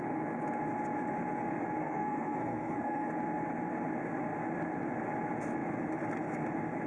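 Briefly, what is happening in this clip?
Cabin noise of a Boeing 777-300 in flight: the steady rush of the jet engines and airflow heard from a seat beside the wing, with a constant engine whine on top.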